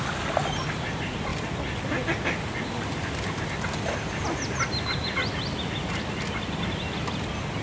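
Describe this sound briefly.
Birds calling.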